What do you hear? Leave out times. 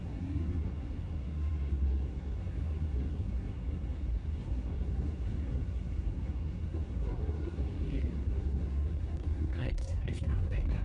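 Shuttle bus interior while moving: a steady low engine and road rumble.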